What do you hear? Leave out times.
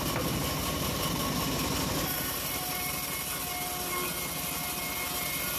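Homemade vertical bandsaw mill running and ripping an acacia log lengthwise. The machine's steady hum and whine grows louder and heavier in long stretches, with lighter spells in between.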